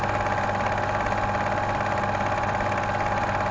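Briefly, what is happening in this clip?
A cine film projector running with a steady mechanical hum.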